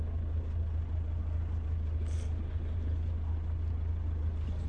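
Boat motor idling: a steady low hum, with a brief high hiss about two seconds in.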